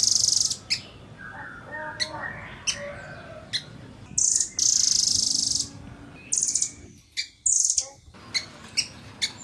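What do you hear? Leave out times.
Blue nuthatch calling.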